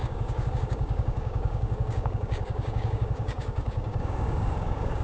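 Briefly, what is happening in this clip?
Yamaha FZ25's single-cylinder engine running steadily at low road speed, heard from the rider's seat as a continuous low rumble.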